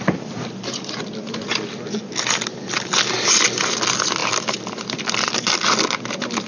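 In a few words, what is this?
card pack wrapper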